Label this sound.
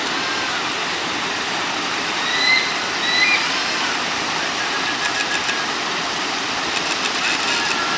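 weir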